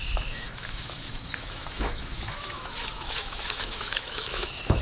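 Horses munching hay right at the microphone: irregular crunching and rustling of the dry hay, with a dull knock near the end.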